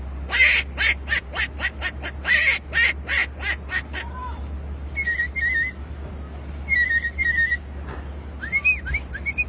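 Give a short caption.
A man imitating bird and animal calls with his voice.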